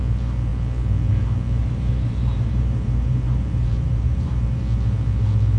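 Steady low electrical hum, with faint soft ticks about once a second.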